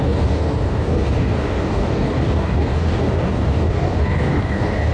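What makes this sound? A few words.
escalator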